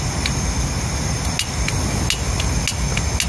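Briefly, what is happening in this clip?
Gas hissing from an OEX canister stove's burner.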